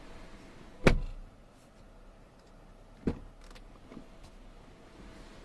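2019 Cadillac XTS front door worked from inside: a heavy thud as the door shuts about a second in, then a sharper click of the interior handle releasing the latch near three and a half seconds in.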